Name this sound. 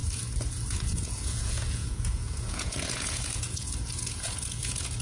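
paste squishing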